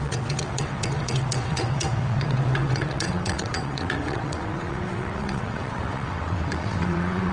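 Irregular light clicks and ticks as plastic knobs are screwed by hand onto the threaded ends of a steel roof rack's U-bolt clamps, with a low hum in the background that slowly rises in pitch.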